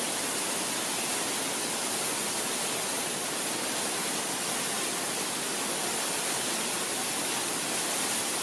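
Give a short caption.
Loud, steady rushing of turbulent floodwater, an even unbroken roar of water.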